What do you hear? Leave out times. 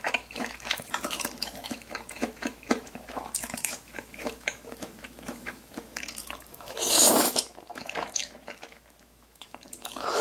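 Close-miked mouth sounds of someone eating spicy tteokbokki with glass noodles: continuous wet chewing and lip smacks.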